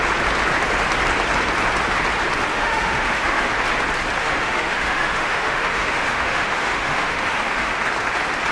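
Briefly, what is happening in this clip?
Concert audience applauding.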